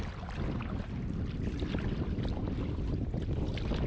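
Wind buffeting the microphone in a steady low rumble, with choppy lake water splashing and lapping against a canoe as it is paddled.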